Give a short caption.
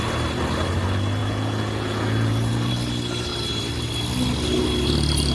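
Motorcycle engine running on the move, its pitch rising and falling several times with the throttle, with road and wind noise.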